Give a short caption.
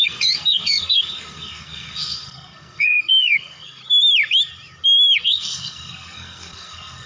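Male oriental magpie-robin singing: bursts of rapid, clear whistled notes that sweep up and down.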